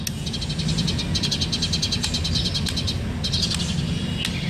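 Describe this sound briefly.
Birds chirping in rapid trilling runs over a steady low rumble, with scattered sharp clicks.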